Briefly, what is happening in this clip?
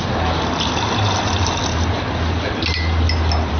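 Liquid pouring steadily into a coffee cup over a low hum.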